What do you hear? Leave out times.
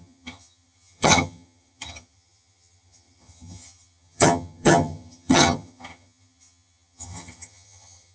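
Claw hammer striking old steel nails laid on wooden boards to straighten them for reuse.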